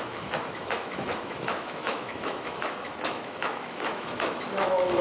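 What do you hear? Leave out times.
Horse walking on the dirt footing of an indoor arena, its hoofbeats falling in a steady, even rhythm.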